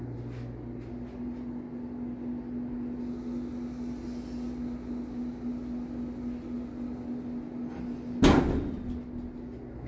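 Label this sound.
elevator door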